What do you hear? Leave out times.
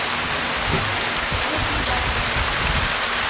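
Steady hiss of rain falling, with a few faint short chirps over it.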